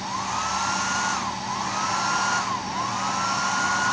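Small electric fan motor of an RC truck's smoke generator spinning up three times with the throttle, blowing out smoke. Each time, a whine rises, holds and drops away over a rush of air, and the last one is held longest.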